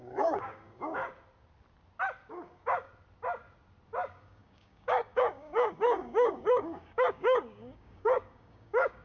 Parking the car, walking a small path and atrocious dogs barking.
Court-St.-Étienne, Belgium, 23 September 2015